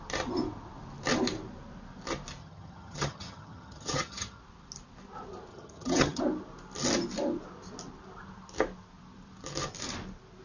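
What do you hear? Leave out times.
Kitchen knife finely chopping fresh parsley and dill on a plastic cutting board.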